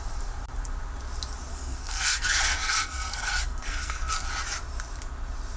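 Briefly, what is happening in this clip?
A metal ladle stirring soup in a stainless steel pot, scraping and clinking against the pot.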